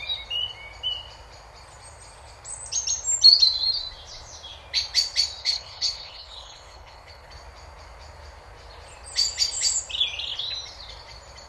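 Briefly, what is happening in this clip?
Songbirds singing in short, separate phrases of high chirps and quick trills.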